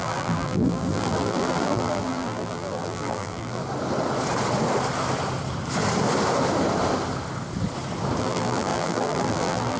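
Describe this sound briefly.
Wind buffeting the microphone over waves washing onto the shore.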